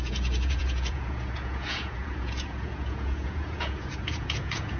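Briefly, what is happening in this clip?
Scratching and scraping from a laptop cooling fan being cleaned of dust by hand.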